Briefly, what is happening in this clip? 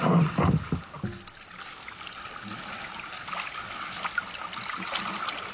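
Water splashing and lapping against a sea kayak's hull as it is paddled, in uneven surges that change abruptly several times.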